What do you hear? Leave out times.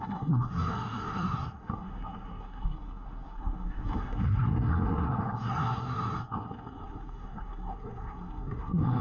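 Scuba diver breathing through a regulator underwater: a short hissing inhale.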